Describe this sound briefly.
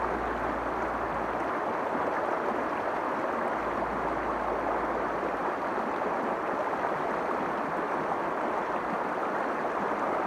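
A shallow stream rushing steadily over rocks in a riffle, an even, unbroken water noise.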